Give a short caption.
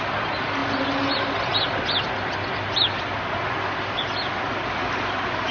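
Steady hum of road traffic with short, high, falling chirps of small birds scattered through it.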